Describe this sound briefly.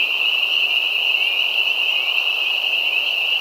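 A steady, high-pitched chorus of many small calling animals.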